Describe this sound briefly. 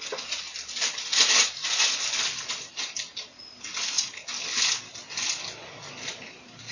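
Rustling and crinkling of a paper instruction sheet and a plastic parts bag being handled, in a string of irregular bursts, with small clinks of brass light-fitting parts on the table.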